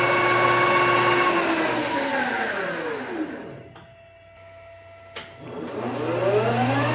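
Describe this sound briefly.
1965 Colchester Mascot lathe headstock spinning at its top speed on a variable frequency drive, a steady whine of gears and motor.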